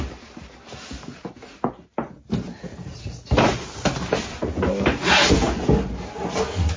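A cardboard gift box and the packaging inside it being opened and handled by hand: irregular rustling with scattered knocks and taps, the loudest rustle about five seconds in.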